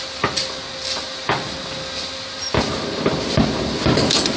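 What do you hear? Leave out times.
Distant fireworks going off: scattered sharp bangs and cracks.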